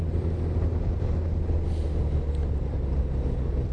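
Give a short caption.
Motorcycle engine running at a steady road speed under a constant rush of wind noise.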